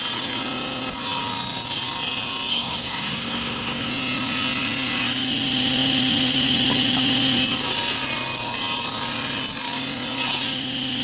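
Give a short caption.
Table saw ripping wooden boards: the blade runs steadily under load with loud cutting noise.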